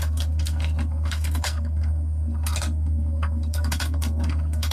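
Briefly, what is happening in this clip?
Hand tools working the brace's nuts and bolts: a ratchet wrench clicking in irregular runs.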